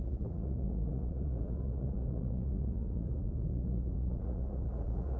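Deep, steady rumbling from a film soundtrack as a huge tanker ship runs aground on a beach, stopping suddenly at the end.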